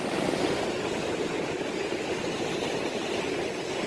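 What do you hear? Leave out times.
Steady rush of ocean surf breaking along a rocky reef shore, an even wash of noise with no distinct events.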